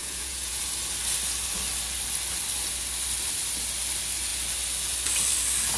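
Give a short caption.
Sliced cremini mushrooms sizzling in hot butter and oil in a cast-iron skillet.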